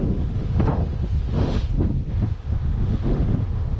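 Wind buffeting the camera's microphone in gusts, a loud low rumble that swells and eases.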